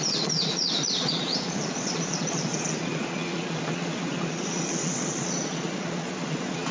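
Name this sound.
bird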